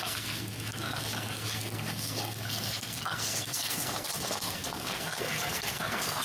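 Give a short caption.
Several small dogs playing in snow: crunching and scuffling through the snow, with a few brief dog vocalizations.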